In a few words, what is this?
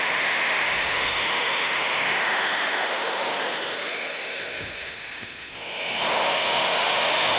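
electric drill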